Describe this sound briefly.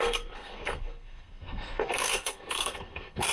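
Socket wrench clinking against bolts and the metal fan housing of a snowmobile engine as parts are unbolted: a string of sharp, irregular metallic clicks and clanks, some in quick pairs.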